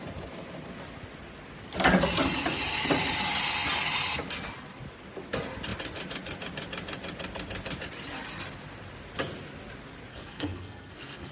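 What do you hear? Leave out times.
Steel rule bending machine working on a strip of cutting rule.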